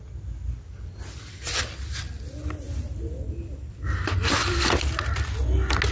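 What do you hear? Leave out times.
Plastic packaging crinkling and rustling in hands as a folding saw is pulled from a plastic mailer bag and its clear plastic blister pack is handled. The rustling comes in bursts.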